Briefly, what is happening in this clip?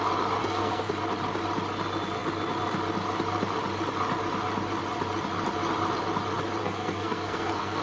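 Tabletop wet grinder running steadily, its motor humming and its grinding stone turning through thick urad dal batter in a stationary steel drum.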